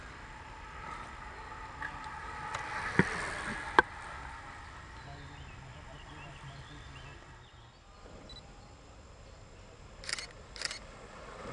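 Outdoor background noise with faint distant voices, broken by two sharp loud clicks about three and three and a half seconds in and two short crisp clicks near the end.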